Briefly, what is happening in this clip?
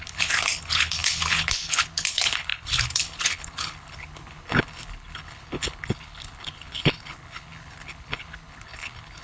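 Glittery clear slime, tinted neon purple, squeezed and folded by hand.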